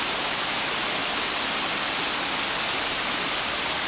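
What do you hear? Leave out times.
Small waterfall tumbling over boulders into a rocky stream, a steady, even rush of water with no change.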